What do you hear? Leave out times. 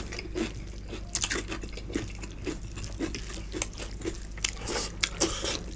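Close-miked eating by hand: fingers squeezing and mixing rice soaked with dal, and wet chewing and smacking sounds. It comes as a steady run of small wet clicks and smacks, with a few louder ones.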